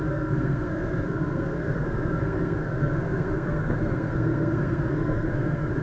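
Car running steadily, a low even hum of engine and road noise, as picked up by a dashcam microphone, muffled with no high sounds.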